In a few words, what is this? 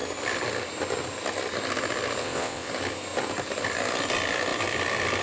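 hand mixer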